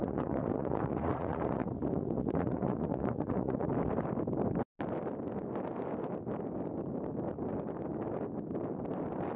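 Wind buffeting the microphone: a steady rushing noise with no calls in it. It breaks off for an instant about halfway through, then goes on a little quieter.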